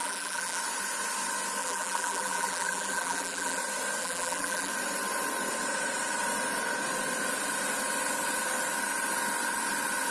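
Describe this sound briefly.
Thread rolling machine running steadily as its two rolling dies form a thread on a steel rod.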